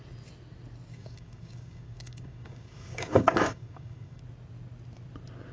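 Small metal clicks and a short clinking rattle from the parts of a rebuildable tank atomizer being handled and fitted together, loudest about three seconds in, over a low steady hum.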